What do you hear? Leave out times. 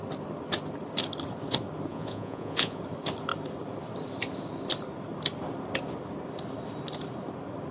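Close-up eating sounds: irregular sharp clicks and smacks of chewing, with fingers mixing rice and curry on a steel plate, over a faint steady hum.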